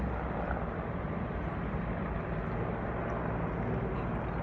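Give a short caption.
Steady engine drone over an even rushing noise.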